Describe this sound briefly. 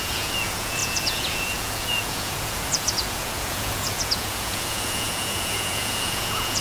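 Steady rush of falling water from a waterfall, with forest ambience.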